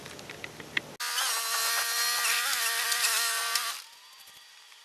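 A motor-driven machine running with a steady whine and hiss. It starts abruptly about a second in and cuts off about four seconds in.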